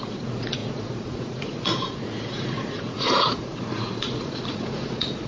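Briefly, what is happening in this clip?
Person eating soup with a metal spoon.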